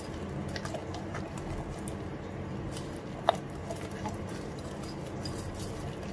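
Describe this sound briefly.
Thick cake batter being stirred by hand with a small whisk in a glass bowl.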